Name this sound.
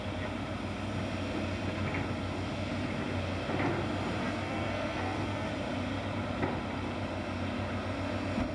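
construction machinery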